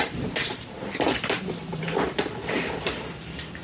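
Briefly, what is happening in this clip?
Freshly activated homemade slime being kneaded and pulled by hand in a plastic bin: faint, irregular sticky clicks and squelches as the hands press into it and pull away.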